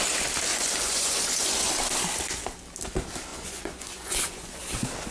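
Foam packing peanuts and cardboard rustling as a box is pulled out of a shipping carton, dying down about halfway, followed by a few light taps and knocks of cardboard.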